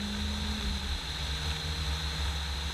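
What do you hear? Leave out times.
Fiat Seicento Sporting's 1.1-litre four-cylinder engine running under way.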